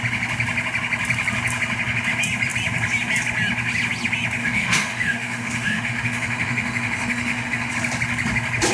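Rostock MAX delta 3D printer running a print: its stepper motors buzz and chatter steadily as the carriages move the hot end, over a steady low hum. One sharp click about four and a half seconds in.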